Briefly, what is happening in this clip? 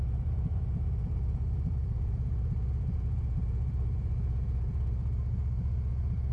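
Harley-Davidson Road Glide's V-twin engine running steadily under way with a low rumble.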